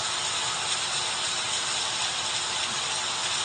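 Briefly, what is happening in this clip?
Floodwater rushing through a street: a steady, unbroken roar of flowing water.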